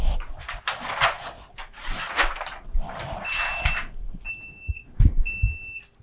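Rustling and handling noises, then a heat press's timer beeping three times about a second apart, signalling that the press time is up.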